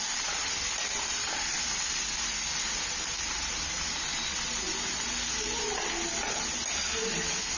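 Sliced onions, green chilli and potato frying in oil in a non-stick kadai, a steady sizzle, while a wooden spatula stirs them. Two sharp clicks come through, about half a second in and again near the end.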